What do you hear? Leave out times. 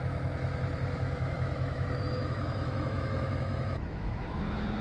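Nissan Titan XD's 5.0-litre Cummins V8 turbodiesel idling steadily through a 4-inch exhaust with the emissions equipment removed, heard at the tailpipe as an even, low pulsing rumble.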